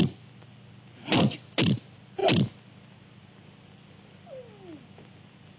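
Four short, sharp cries, each falling quickly in pitch: one just as it starts, then three more between about one and a half and two and a half seconds in. A steady low hum runs underneath, and a faint falling whine comes near five seconds.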